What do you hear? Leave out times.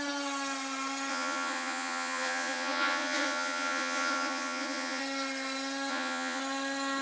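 Dremel Trio rotary tool cutting through a wooden board, its motor giving a steady high whine.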